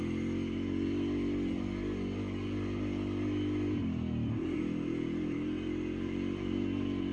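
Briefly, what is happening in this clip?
Welsh Pit Bike's small single-cylinder engine running under load on a dirt trail.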